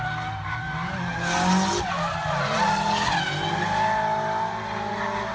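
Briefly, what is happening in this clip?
Drift cars' engines revving hard with tyres squealing as the cars slide, engine pitch rising and falling again and again.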